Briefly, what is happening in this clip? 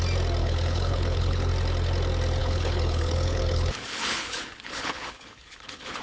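Massey Ferguson 35 tractor engine running steadily, its note shifting slightly a couple of times.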